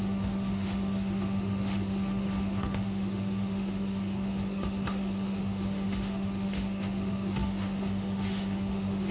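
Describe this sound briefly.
A steady electric motor hum, as from a kitchen fan or appliance, with a few sharp taps and knocks at irregular intervals.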